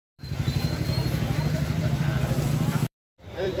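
A motor vehicle engine running steadily with a fast pulsing beat for about three seconds, starting and stopping abruptly.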